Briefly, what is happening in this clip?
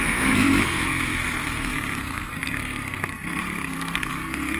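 Sport quad ATV engine being ridden hard, its revs rising and falling again and again as the rider throttles through the track.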